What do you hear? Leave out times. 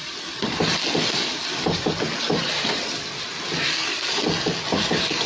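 Wooden spatula stirring and scraping thick, sticky biko (glutinous rice cooked in sweetened coconut milk) in a nonstick pan, with irregular knocks and scrapes against the pan over a light sizzle. The mixture has already thickened and is being stirred constantly to dry it out without burning on the bottom.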